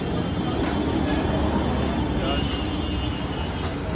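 Busy restaurant-entrance ambience: background voices chattering over a steady low rumble, with a few brief sharp clinks.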